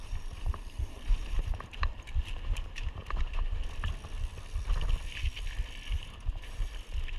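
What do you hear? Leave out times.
Mountain bike being ridden along a cross-country trail: a constant low rumble and buffeting, with frequent small clicks and rattles from the tyres, chain and bike over the rough ground.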